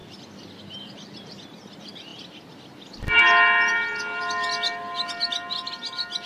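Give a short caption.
Birds chirping, fading in softly.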